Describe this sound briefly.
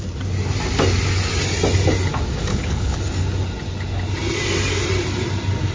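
Abalone sizzling on a hot teppanyaki griddle, with a few sharp clicks and scrapes of the steel spatulas against the plate.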